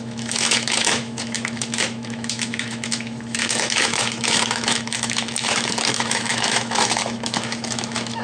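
Clear resealable plastic bag crinkling in irregular bursts as it is handled and pulled open, over a faint steady low hum.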